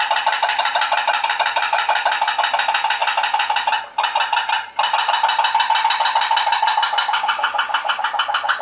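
A homemade pop-pop boat's tea-light-heated steam boiler running with a rapid, even putt-putt of pops. The pops break off briefly about halfway through, then pick up again.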